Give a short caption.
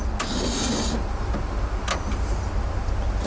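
OO gauge model locomotive running on freshly cleaned track, its small electric motor whirring, with a few sharp clicks along the way.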